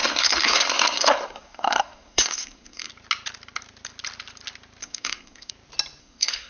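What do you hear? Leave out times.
Small hard objects, plastic action figures, pencils and other clutter, dropping and clattering onto a pile of toys and junk. The sound comes as separate sharp clicks and rattling bursts.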